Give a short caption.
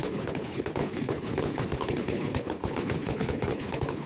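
Aerial fireworks in a dense barrage: many shells bursting close together, giving a rapid, unbroken run of crackles and bangs.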